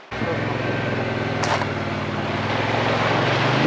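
A 2022 Polaris Sportsman XP 1000 ATV's twin-cylinder engine running as the quad fords a rocky creek, with a loud rush of water splashing up around the wheels. It starts suddenly a third of a second in, and the engine note rises near the end.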